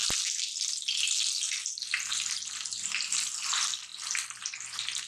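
Chopped onions hitting hot oil in an iron tawa, the oil sizzling and crackling as they go in, with one sharp click near the start.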